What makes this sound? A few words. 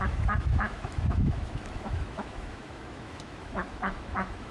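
duck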